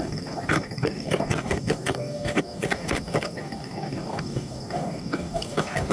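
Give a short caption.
Chef's knife mincing fresh ginger on a plastic cutting board.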